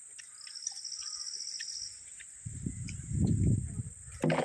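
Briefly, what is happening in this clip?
Crows cawing repeatedly over a steady high hiss.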